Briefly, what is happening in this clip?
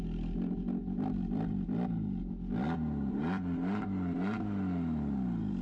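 Maruti Ignis engine revved in quick repeated blips through an exhaust fitted with a valvetronic cutout valve, heard close to the tailpipe.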